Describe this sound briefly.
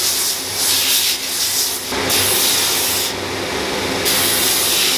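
Belt sander running with a steady hum while a wooden hurley is pressed onto the moving belt.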